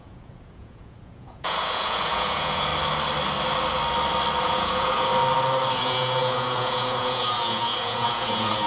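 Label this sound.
angle grinder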